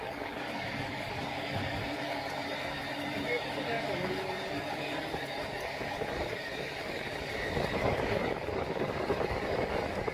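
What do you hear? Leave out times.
Stainless-steel centrifugal honey extractor spinning steadily, its drum and drive running with a constant whir.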